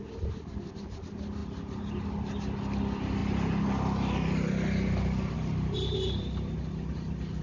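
A motor vehicle passing by, growing louder toward the middle and then fading away, over a steady low hum.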